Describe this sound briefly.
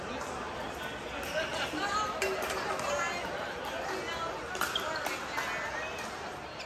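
Overlapping chatter of many players echoing in a large indoor pickleball hall.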